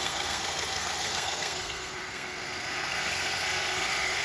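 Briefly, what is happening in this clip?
Nissan Serena C27 engine idling steadily, turning its freshly replaced accessory drive belt and pulleys.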